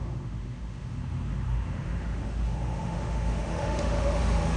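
2002 Mustang GT's 4.6-litre V8 idling with a low rumble, heard from inside the cabin, as cross traffic passes. It gets a little louder about four seconds in as a tanker truck goes by.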